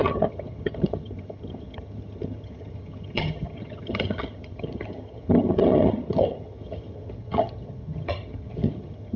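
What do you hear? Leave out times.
Footsteps crunching and clattering over rubble and broken corrugated roofing sheets, irregular and uneven.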